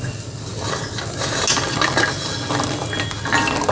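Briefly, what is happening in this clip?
Cut cluster beans boiling in water in a steel pot, stirred with a metal spoon that clinks now and then against the side of the pot.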